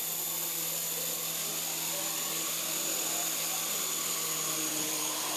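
Syma S107G micro remote-control helicopter in flight, its coaxial rotors and small electric motors giving a steady high whine.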